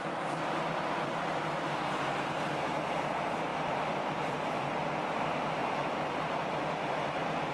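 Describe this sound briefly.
Jet airliner cabin noise in flight: a steady, even rush of engine and airflow noise.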